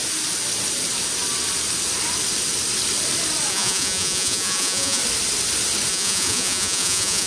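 Waterfall at low flow: thin streams falling from a cliff onto rocks close by, a steady hiss of falling and splashing water.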